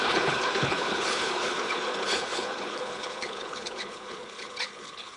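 Milling machine spindle running with a chamfering cutter over a brass plate, starting abruptly, then fading steadily as the spindle winds down to a stop. A few light clicks near the end.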